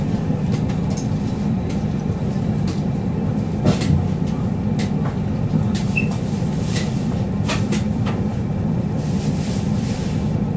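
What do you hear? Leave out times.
JR Hokkaido KiHa 40 diesel railcar standing with its engine idling: a steady low hum. A few scattered sharp clicks and knocks are heard over it.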